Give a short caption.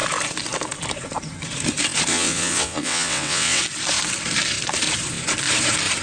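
Hands squeezing and crumbling gritty charcoal in a round pan: continuous crunching and crackling, thick with small sharp clicks as pieces break and crumbs fall.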